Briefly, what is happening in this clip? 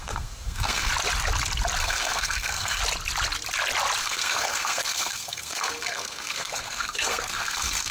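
Water splashing and sloshing in a large metal basin as raw green mangoes and their leaves are washed by hand.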